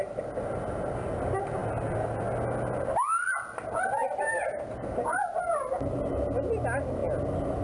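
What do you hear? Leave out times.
People's voices reacting to a living-statue prank: startled exclamations and laughter in bursts, over a steady low background rumble.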